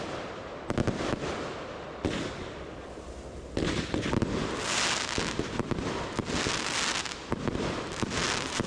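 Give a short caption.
Professional aerial fireworks display: shells launched and bursting in quick succession, a dense run of sharp bangs.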